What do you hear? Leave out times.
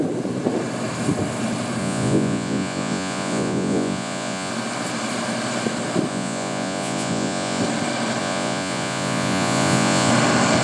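New Holland Clayson 8070 combine harvester cutting and threshing barley.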